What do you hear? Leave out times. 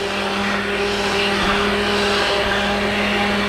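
Handheld immersion blender running steadily with a constant motor hum, pureeing thick, hot butternut squash soup in a pot.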